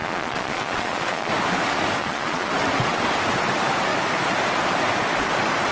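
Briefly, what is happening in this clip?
Wide, fast river rushing steadily over shallow rapids: a constant, even roar of broken white water.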